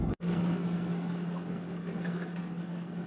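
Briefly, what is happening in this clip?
Airliner cabin noise in flight: a loud, steady roar of engines and rushing air.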